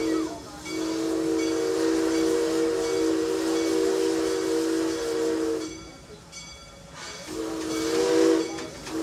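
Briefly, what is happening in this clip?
Chime steam whistle of a small propane-fired park steam locomotive, sounding a chord in long held blasts broken by a few short pauses, loudest just before the last blast, with steam hissing all the way through.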